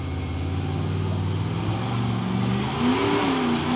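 Rock crawler's engine running under load on a steep rocky climb. Its pitch rises in steps about one and a half and two and a half seconds in, then wavers up and down as the throttle is worked.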